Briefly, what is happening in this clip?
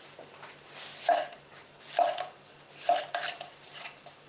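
Freshly sharpened chef's knife slicing through a tomato.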